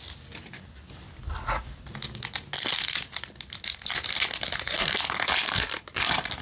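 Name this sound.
foil wrapper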